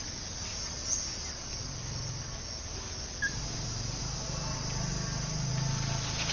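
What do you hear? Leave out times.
Steady high-pitched drone of an insect chorus, with a few short chirps and scattered light ticks.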